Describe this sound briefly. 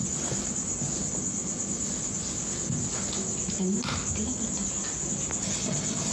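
Crickets chirping in a steady, high, continuous trill.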